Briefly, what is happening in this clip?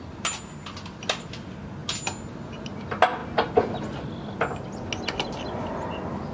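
Metal clinks and clanks from a rusty driveshaft U-joint and the differential's pinion yoke on a 2005 Chevy Silverado, being worked loose by gloved hands and a small metal tool. The knocks come irregularly, several of them ringing briefly.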